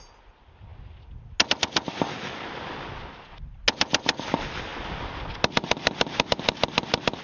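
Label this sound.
machine gun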